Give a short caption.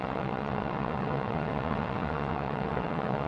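Military helicopter running steadily: the continuous, even sound of its engines and rotor.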